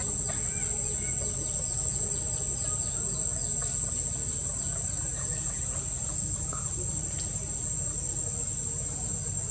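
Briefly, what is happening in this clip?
A steady, high-pitched insect drone over a low, even rumble, with a few faint short calls in between.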